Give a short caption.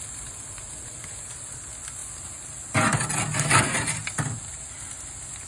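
Metal spatula and tongs scraping and clinking on a smoker's grill grate while pig tails are turned: three short scraping rushes and scattered light clicks over a low steady hum.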